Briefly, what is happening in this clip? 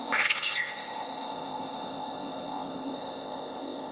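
Extrusion blow-moulding machine running with a steady hum and several steady whining tones.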